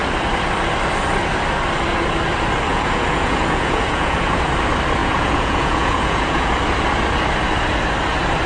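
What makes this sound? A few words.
truck engine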